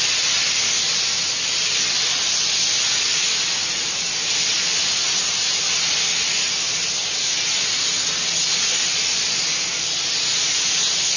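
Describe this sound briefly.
Compressed-air paint spray gun hissing steadily as it lays a light first coat of basecoat paint.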